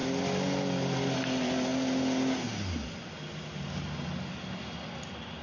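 Off-road 4x4's engine running loud at steady high revs, then the revs drop sharply about two and a half seconds in. It carries on running quieter at low revs.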